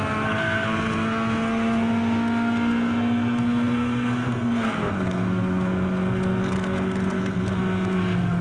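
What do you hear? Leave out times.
Race car engine at racing speed, heard from inside the stripped, caged cockpit.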